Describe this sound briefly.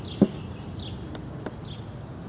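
Farmyard birds.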